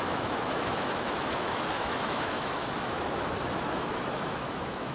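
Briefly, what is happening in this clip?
Small waves breaking and washing up a sandy beach.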